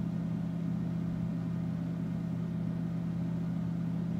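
A steady low hum with a faint even hiss above it, unchanging throughout: background room tone.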